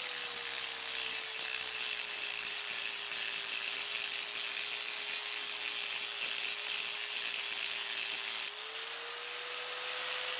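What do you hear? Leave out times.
Electric angle grinder running continuously, its grinding wheel taking metal off a roller rocker arm so it will clear the rocker stud. The motor's pitch sags each time the wheel bites into the metal, with a harsh grinding hiss, and rises again when the pressure eases, several times over.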